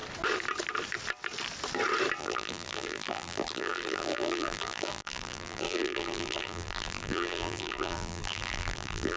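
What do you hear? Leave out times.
Crabs and red chilies stir-frying in a metal wok: steady sizzling, with a metal spatula scraping and clattering against the pan.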